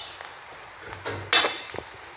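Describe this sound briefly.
Wooden spatula knocking and scraping against a large metal wok while stir-frying rice.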